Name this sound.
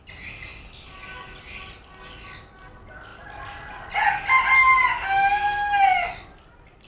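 rooster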